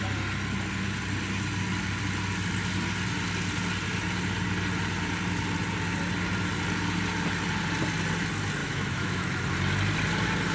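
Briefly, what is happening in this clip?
Small crawler rice harvester's engine running steadily under load as it cuts through standing rice.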